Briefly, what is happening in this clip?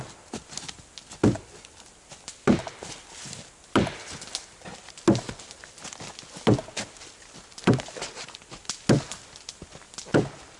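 Axe chopping into a log to cut a corner notch.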